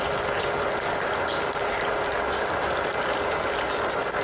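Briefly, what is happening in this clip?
Broth with broccoli and fried egg tofu simmering and bubbling in a pan while tapioca starch slurry thickens it, with a steady hum underneath.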